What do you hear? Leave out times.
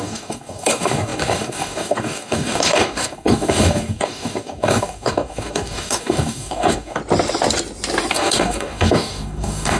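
Clicks, knocks and rattles of small electrical parts being handled and fitted into a plastic ride-on toy quad's battery compartment.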